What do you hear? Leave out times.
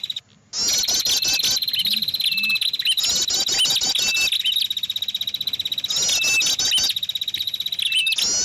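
Bird lure-call recording of a prenjak kepala merah (red-headed prenjak).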